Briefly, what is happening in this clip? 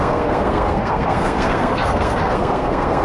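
Diesel railcar running at speed, heard from outside a carriage window: a steady rumble of engine and wheels on the rails mixed with wind rushing over the microphone, with a couple of faint clicks.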